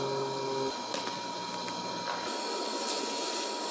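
A metal camping mug clinks sharply as it is set down, with a second, softer clink about a second later. Near the end there is a faint brief scrape of a spoon stirring in the mug, over a faint steady hum.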